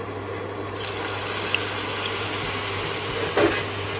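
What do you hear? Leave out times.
Cornflour-coated snake gourd pieces sizzling as they deep-fry in hot oil.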